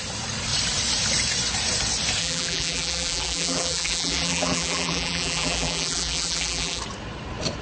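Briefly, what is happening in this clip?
Tap water running into a stainless steel sink and splashing over a fish being rinsed by hand.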